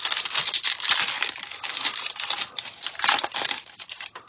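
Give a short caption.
A Topps Series 2 baseball card pack wrapper being torn open and crinkled by hand.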